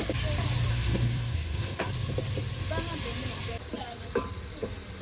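Chopped tomatoes sizzling as they fry in an aluminium pot over a wood fire, while a wooden spoon stirs them and knocks against the pot several times, sharpest about two seconds in and again after four seconds.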